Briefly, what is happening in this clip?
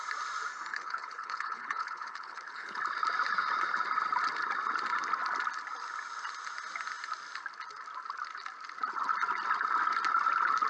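Scuba diver breathing through a regulator underwater.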